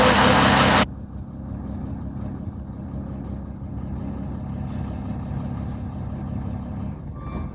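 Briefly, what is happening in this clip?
Scania 111 truck's straight-six diesel engine idling steadily.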